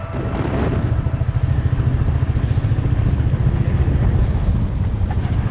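A vehicle driving along a road: a steady low engine and road rumble.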